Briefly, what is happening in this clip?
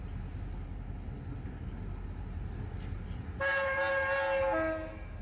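Horn of an EMD GL18B diesel locomotive.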